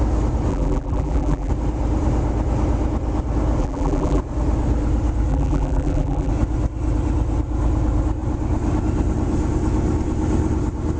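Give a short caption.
Six-cylinder piston aircraft engine of a Lancair Legacy running at low taxi power, around 1,000 RPM, with the propeller turning, heard from inside the cockpit.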